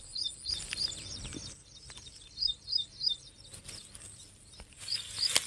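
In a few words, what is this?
chirping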